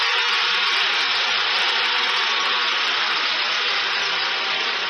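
A large crowd applauding and cheering in a dense, steady wash of noise that eases slightly near the end.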